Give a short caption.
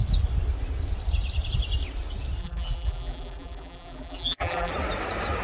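Small birds chirping, with one quick trill, over a low rumble.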